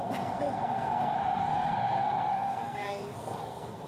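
Metro train running noise heard from inside the carriage: a loud, steady rushing hum that swells through the middle and eases near the end as the train nears the next station.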